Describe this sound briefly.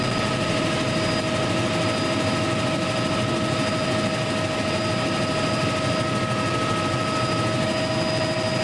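Light helicopter in flight, heard from inside its cockpit: a steady, loud rotor and engine drone with a constant high whine on top.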